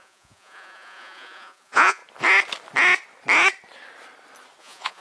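A duck quacking four times in quick succession, about half a second between calls, loud and close.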